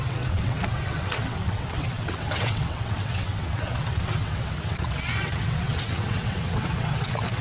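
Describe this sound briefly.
Outdoor ambience.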